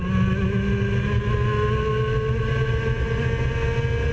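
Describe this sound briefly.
IAME X30 125cc two-stroke single-cylinder kart engine at racing speed, its pitch rising along the straights and falling into the corners, lap after lap.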